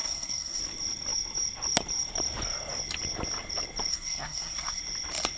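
Insects trilling steadily in a high, even tone, with close-miked chewing and mouth clicks from people eating; the sharpest click comes about two seconds in, and a few more come near the end.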